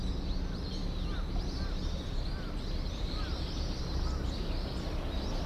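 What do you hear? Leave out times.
Outdoor ambience: a steady low rumble with many small birds chirping continuously over it, and a few faint brief calls now and then.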